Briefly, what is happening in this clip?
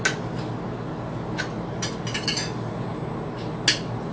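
Spoon and fork clinking and scraping against a plate while eating: a handful of light, sharp clicks.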